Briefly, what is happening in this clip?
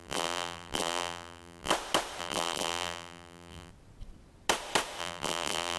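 Competition pistol shots fired in quick pairs and short strings.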